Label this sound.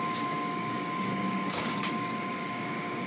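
car wash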